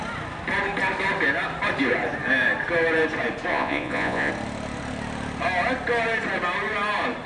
walking in the Sunset Market, Sony ECM-MS907, Sony Hi-MD MZ-RH1